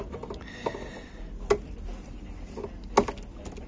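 Small scattered metal clicks and taps of pliers working at the mounting nut of a panel jack on the radio's metal chassis, with two sharper clicks about a second and a half apart. The jack is stuck fast.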